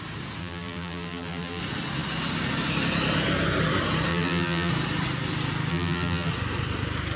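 A motor engine running steadily, growing louder about one and a half to two and a half seconds in and staying at that level.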